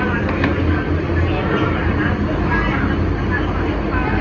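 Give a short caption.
Disneyland Resort Line train running on the track, heard inside the car as a steady low hum of motor and running noise. Passengers' voices chatter over it.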